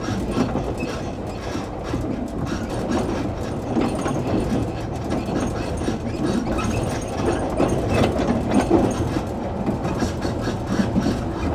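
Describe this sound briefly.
113 series electric multiple unit (7700 subseries) running between stations, heard inside the car: a steady rumble with the clickety-clack of wheels over rail joints.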